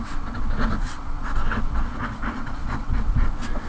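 Sharpie felt-tip marker writing on paper: a quick run of short scratchy strokes as a line of words is written.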